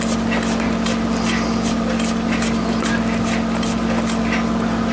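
Crown of a Ronda 5030.D quartz chronograph movement being turned in the date-setting position, giving a faint, rapid ticking of about four clicks a second as the quick-set date advances.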